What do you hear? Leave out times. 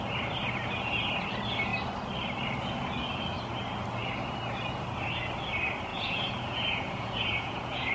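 Songbirds singing in the pre-dawn dark: a steady run of quick, irregular chirps and short down-slurred notes, over a faint low hum.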